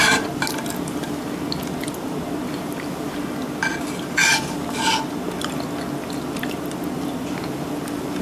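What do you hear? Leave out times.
A spoon scraping scorched rice (nurungji) off the bottom of a cast-iron skillet, in short squeaky scrapes.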